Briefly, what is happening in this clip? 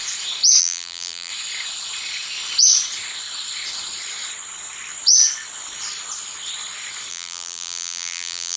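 Outdoor ambience.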